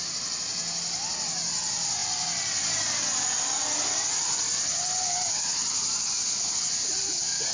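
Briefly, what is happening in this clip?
WLToys V333 Cyclone II quadcopter flying at full speed: a steady, high electric-motor and propeller buzz whose pitch sweeps up and down as it flies around.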